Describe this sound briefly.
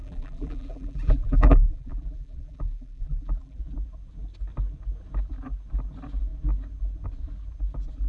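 Water slapping against the hull of a small fishing boat rocking at sea, with a steady low rumble and many irregular knocks.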